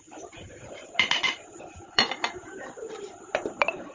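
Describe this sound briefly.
Whole dry spices rattling and clinking into a steel mixer-grinder jar as they are tipped and scraped off a paper plate.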